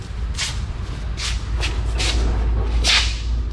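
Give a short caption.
A large sheet-metal trunk pan being carried and handled: a string of short scraping and rustling swishes as the panel flexes and brushes, over a low steady hum.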